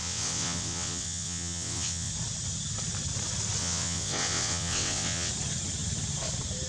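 Steady outdoor ambience with a high hiss and a low rumble, broken by a few sharp crackles of dry fallen leaves stirred by macaques, the loudest about four seconds in.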